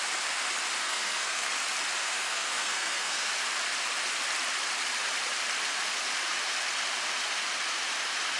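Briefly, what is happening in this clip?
Small forest stream babbling steadily, an even rushing hiss.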